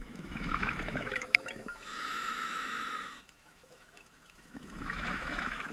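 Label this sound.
scuba regulator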